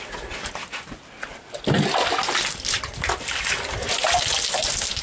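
Water poured from a can over a water buffalo's back, splashing and trickling down its sides. It starts with a short low sound about two seconds in and runs on for about three seconds.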